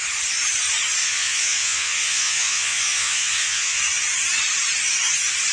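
A large flock of small birds calling in flight overhead: a dense, continuous, high-pitched twittering of many overlapping chirps.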